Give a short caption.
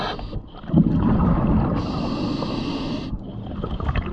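Scuba diver breathing underwater through a regulator: a short hiss on each inhale.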